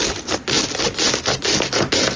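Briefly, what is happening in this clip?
Hands squeezing, poking and stretching slime, giving a dense run of small crackles and pops as air pockets in the slime burst.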